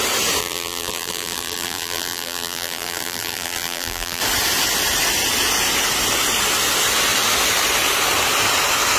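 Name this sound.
stream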